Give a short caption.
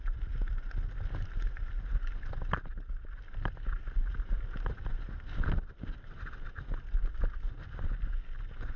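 Mountain bike rolling over a gravel and stone dirt road: a steady rumble of tyres on gravel and wind buffeting the microphone, broken by frequent knocks and rattles as the wheels hit stones.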